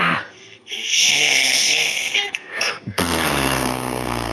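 Silly mouth noises traded between a baby and an adult, such as blown raspberries: a breathy sputtering stretch, then, about three seconds in, a long buzzing sound that slides slowly down in pitch for nearly two seconds.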